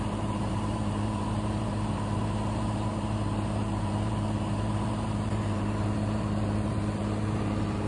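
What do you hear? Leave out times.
Cessna 182's piston engine and propeller droning at a steady pitch, heard from inside the cabin.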